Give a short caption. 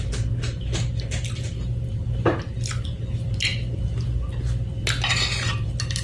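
Chopsticks clicking and scraping against a plate as the last bits of rice are picked up, with close-miked chewing, over a steady low hum.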